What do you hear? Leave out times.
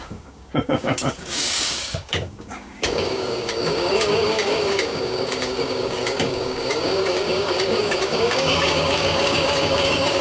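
Juki industrial sewing machine stitching through leather.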